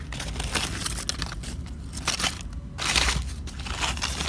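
Dry leaf litter rustling and crunching in a run of uneven crackly bursts, loudest about three seconds in, as it is handled and shifted close by.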